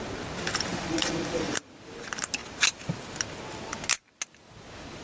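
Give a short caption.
Lock pick and tension tool being worked in the keyway of a Master Lock padlock during single-pin picking: small metallic clicks, ticks and scrapes.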